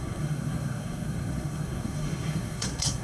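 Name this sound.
knife handle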